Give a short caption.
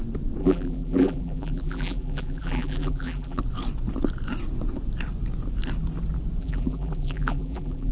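Close-miked ASMR eating sounds: crunchy biting and chewing, a dense run of small crisp crackles and clicks with a few louder crunches scattered through.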